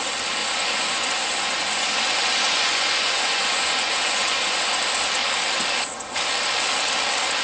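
Steady insect chorus, a dense high buzzing hiss, that thins briefly about five and a half seconds in.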